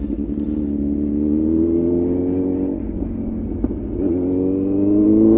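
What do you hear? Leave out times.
Motorcycle engine accelerating hard through the gears: the engine note rises in three pulls, each broken off by a short drop as the next gear goes in.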